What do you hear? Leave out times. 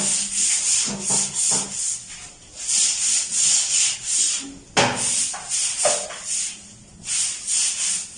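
A scouring sponge scrubbing the inside of a bathtub in repeated rubbing strokes with short pauses between them.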